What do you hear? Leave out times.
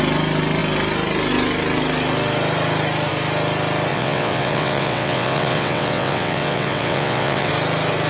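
Lawn tractor engine running and driving the alternator of a homemade DC arc welder.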